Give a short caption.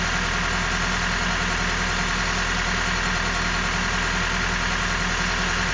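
A heavy engine running steadily at a constant speed.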